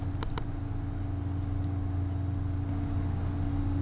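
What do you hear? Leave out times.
Steady low hum of room or recording-equipment noise.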